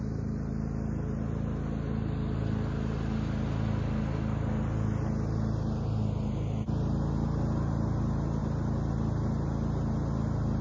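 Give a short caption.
Old Craftsman riding lawn mower running steadily while cutting grass; its 2001 engine runs well after a carburetor repair.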